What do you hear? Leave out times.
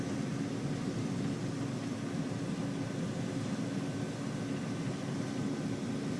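Combine harvester running steadily while harvesting corn, heard from inside the cab.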